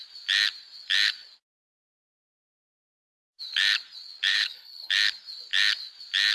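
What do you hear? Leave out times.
Tree frog calling.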